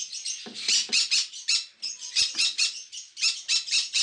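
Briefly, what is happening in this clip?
Green-cheeked conures squawking: loud, harsh, high-pitched calls given in quick rapid-fire bursts, one volley after another with short pauses between.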